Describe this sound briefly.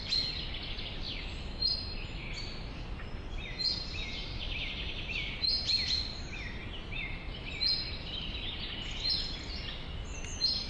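Small birds chirping and calling throughout.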